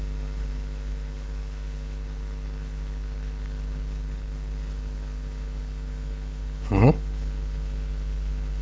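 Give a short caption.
Steady electrical mains hum in the recording.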